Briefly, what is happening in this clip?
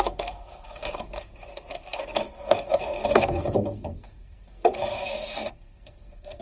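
Side window glass and its rubber seal being worked out of a steel van window frame.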